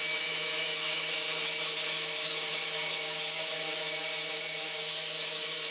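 Corded 4.5-inch angle grinder running steadily, its disc grinding down tack and spot welds on a car's steel quarter panel. It gives a steady whine under a high hiss.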